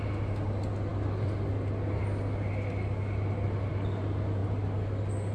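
Steady low hum under a constant wash of background noise, with a few faint clicks.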